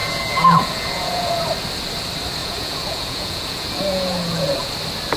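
Bull elk bugling, a rut call: a high whistle held for about a second just after the start, falling into lower tones, and a fainter call about four seconds in.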